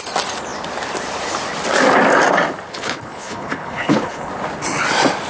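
Gear being shifted about in the back of a van: a loud rustling scrape lasting just under a second, about one and a half seconds in, then a single knock a couple of seconds later, with small clatters around them.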